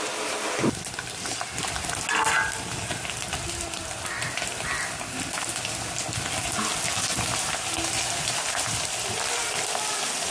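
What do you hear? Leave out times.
Boiled potato strips frying in hot oil in a wok: a steady sizzle dotted with small crackles.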